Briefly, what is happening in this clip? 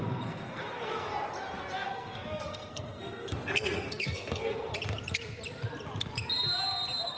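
Live basketball game sound in a gymnasium: a basketball bouncing on the hardwood floor again and again, with players and spectators shouting and talking, all echoing in the large hall.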